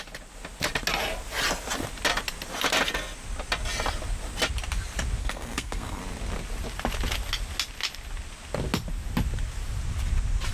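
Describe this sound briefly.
Gear being handled: a canvas bag rustling and being pushed into a plastic storage box, with many sharp knocks and clicks.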